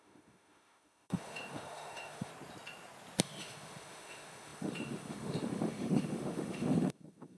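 A single sharp thud about three and a half seconds in: a placekicker's foot striking a football off a kicking tee on a field-goal attempt.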